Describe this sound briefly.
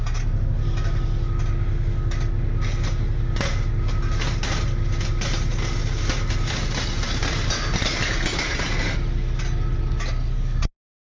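Steel balls running through a stainless-steel wire rolling ball sculpture: many metallic clicks and clinks as the balls roll along the wire tracks and drop against the steel cups, over a steady low hum.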